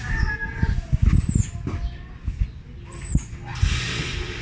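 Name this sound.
rooster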